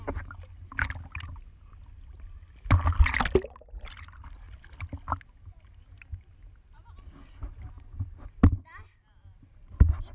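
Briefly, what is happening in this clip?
Pool water splashing and sloshing right at a camera held at the water's surface by a swimmer, over a low rumbling handling noise.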